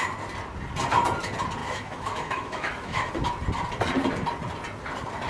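Sheep shuffling in a pen with a wooden slatted floor, their hooves knocking irregularly on the boards.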